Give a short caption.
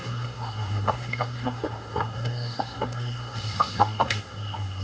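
Domestic chickens clucking, many short irregular clucks with a few sharper, louder calls, over a steady low hum.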